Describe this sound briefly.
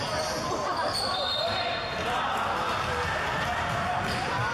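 Basketball game in an echoing sports hall: the ball bouncing on the hardwood court amid boys' and onlookers' shouts and chatter.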